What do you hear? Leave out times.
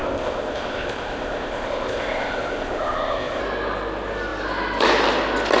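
Tennis point on an indoor court.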